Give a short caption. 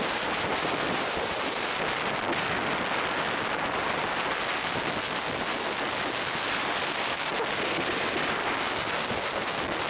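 Steady rushing hiss of snow sliding under a moving snowboard and wind buffeting the microphone, as the camera rides down a packed snow slope close beside a snowboarder.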